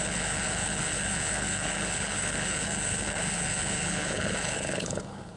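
StylPro Squeeze makeup-sponge cleaner's motor running through a cleaning cycle with a steady buzzing hum, then a short clatter and it cuts off about five seconds in.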